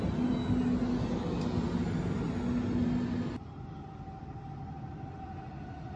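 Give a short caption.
A red Deutsche Bahn regional train rolls past close by, with loud wheel-on-rail rolling noise and a drive whine falling in pitch.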